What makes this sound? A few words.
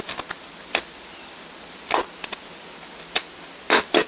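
slime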